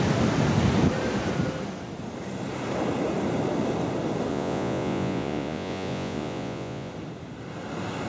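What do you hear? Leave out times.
Ocean surf breaking on a sandy beach.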